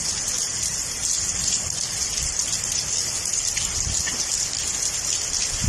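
Rain falling steadily at night, a continuous fine hiss, with low rumbles coming and going underneath and the strongest one near the end.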